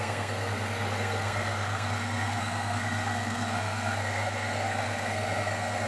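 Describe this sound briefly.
Steady, loud whirring noise of a running electric appliance motor, unchanging throughout.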